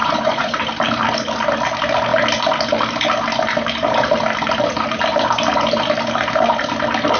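Water running steadily from an open wall tap and splashing down onto the floor below.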